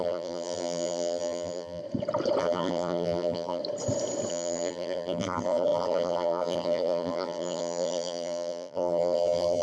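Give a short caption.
Scuba diver breathing through a regulator underwater: a short high hiss on each inhale.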